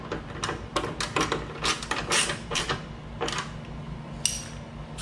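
A 10 mm wrench tightening the rear nut on a motorcycle's fuel tank console: a run of sharp metallic clicks at an uneven pace, with a brief high ring about four and a half seconds in.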